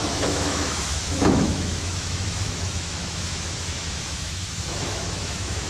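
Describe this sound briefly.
Steady low rumble and hiss of a car-wash bay.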